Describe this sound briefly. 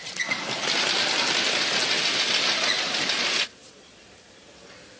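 Badminton rally: sharp knocks of rackets striking the shuttlecock and short squeaks of court shoes.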